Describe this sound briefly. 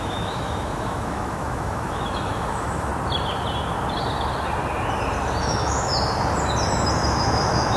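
Steady low rumble of overhead road traffic.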